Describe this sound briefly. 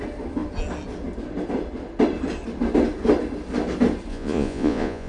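O gauge toy train led by a red Lehigh Valley 627 diesel switcher running on three-rail track: a steady motor hum with rhythmic clicking of the wheels over the rail joints.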